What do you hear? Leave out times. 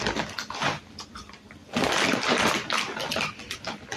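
Crinkling of a foil potato chip bag being handled and rummaged for chips, with irregular crunches of wavy potato chips being bitten and chewed.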